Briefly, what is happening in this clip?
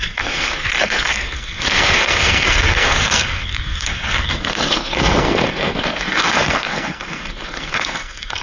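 Dry leaf litter and grass rustling and crackling as hands push through the undergrowth, broken by a few sharp snaps.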